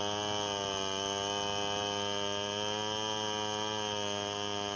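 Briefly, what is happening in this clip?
Large two-stroke chainsaw, an assembled saw of the Stihl 070 type, held at full throttle while ripping lengthwise through a log in freehand milling. Its pitch wavers slightly as the chain bites into the wood.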